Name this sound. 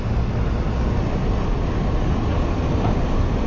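vehicle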